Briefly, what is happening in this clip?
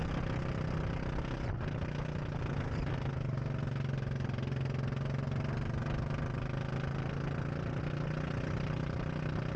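Go-kart engine running hard on a lap, heard from the driver's seat, its pitch rising and falling with the revs.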